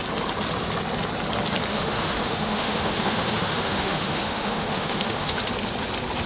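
Rice boiling hard in water in a large wide pot: a dense, steady bubbling hiss with small pops, cutting off near the end.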